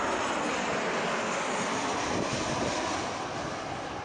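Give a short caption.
Airbus A380-800 on its takeoff roll, its four Engine Alliance GP7200 jet engines at takeoff thrust: a loud roar with a high whine that falls in pitch.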